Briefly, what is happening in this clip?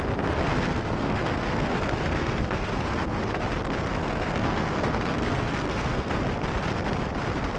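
Wind rushing and buffeting over the microphone of a bonnet-mounted camera on a moving car.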